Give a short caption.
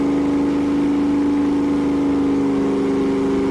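Loud, steady engine drone of a car held at high revs in a burnout, its pitch stepping a few times rather than rising and falling.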